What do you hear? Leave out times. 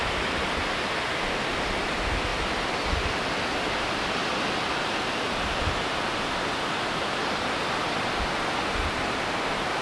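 Wind outdoors: a steady rushing hiss.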